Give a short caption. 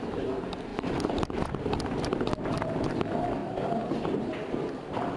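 Close-up handling and movement noise from players' gear and clothing against the camera, with muffled voices in the background.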